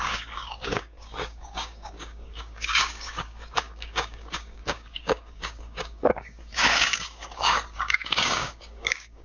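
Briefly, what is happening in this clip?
Close-miked crunching of a block of coloured ice being bitten and chewed: a dense run of sharp cracks and snaps, with several louder bites standing out.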